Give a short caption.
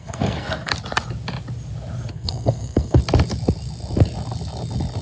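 Handling noise from a handheld camera: irregular clicks, knocks and rubbing.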